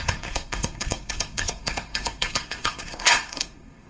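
A Lenormand card deck being shuffled by hand: a rapid run of light card-on-card clicks, several a second, with one louder snap a little after three seconds in as the shuffling stops.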